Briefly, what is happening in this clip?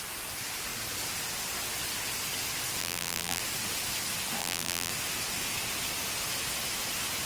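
Heavy rain pouring down steadily in large drops, a dense even hiss of water on the ground.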